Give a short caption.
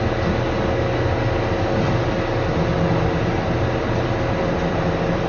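Steady drone of running machinery, with a few steady whining tones over it.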